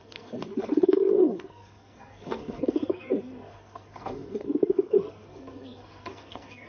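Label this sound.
pigeon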